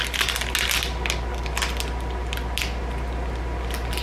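Foil wrapper of a chocolate protein bar crinkling in a few quick bursts over the first second and a half, with one more near three seconds in, as the bar is bitten and chewed. A steady low hum runs underneath.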